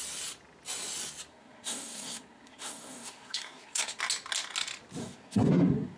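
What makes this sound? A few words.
spray can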